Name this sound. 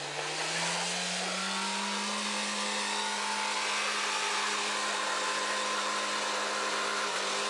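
car engine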